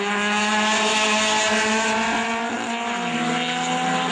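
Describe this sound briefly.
VW Gol racing cars' engines running hard as a pack passes close by. Several engine notes overlap.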